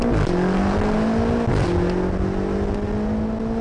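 Car engine accelerating hard, its pitch climbing and dropping briefly at two upshifts, about half a second and two seconds in, then climbing again.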